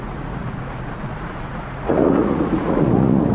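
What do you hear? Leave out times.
Thunderstorm.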